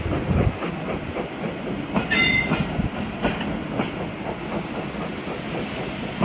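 Passenger coaches rolling along the track, their wheels clicking over rail joints at irregular intervals over a steady rumble, with a brief high wheel squeal about two seconds in.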